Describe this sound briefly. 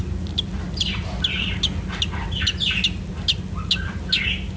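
Pet budgerigars chirping and chattering.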